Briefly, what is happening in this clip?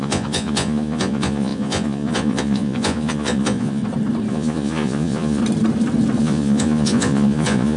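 Mechanical power hammer pounding a red-hot steel block held in tongs, forging a pickaxe head.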